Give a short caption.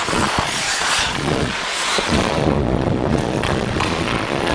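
Ice-hockey skate blades carving and scraping on the ice, with sharp clicks of sticks and puck, heard close up from a helmet-mounted camera on a skating player.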